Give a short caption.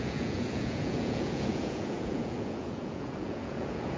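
Ocean surf breaking and washing over a cobble beach: a steady rushing wash that swells louder with each incoming wave, a few times.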